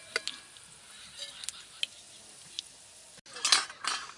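Scattered metal clinks of a perforated steel spoon against a steel wok as fried onions are lifted out, followed near the end by a louder burst of clatter.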